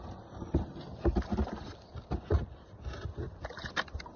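Irregular knocks and thumps on a plastic kayak's hull, with three sharper hits roughly a second and a quarter apart and softer bumps between.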